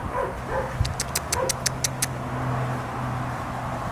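Short animal calls repeating every second or so, with a quick run of about seven sharp clicks a little after a second in and a steady low hum underneath.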